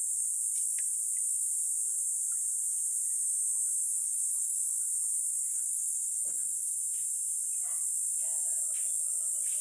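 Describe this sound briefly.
Steady, high-pitched chorus of insects, the continuous outdoor drone of crickets or cicadas, with faint scattered clicks and rustles beneath it.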